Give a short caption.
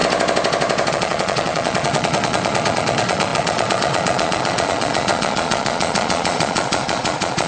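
Hydraulic press running steadily as its ram bears down on sweet gum seed pods and flattens them.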